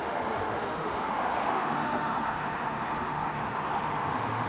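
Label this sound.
road traffic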